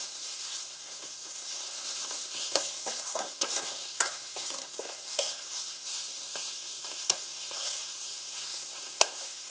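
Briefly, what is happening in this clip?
Beef and chilli paste in oil sizzling in a hot wok over a gas flame, with frequent short scrapes and clinks of a metal ladle against the wok as it is stir-fried.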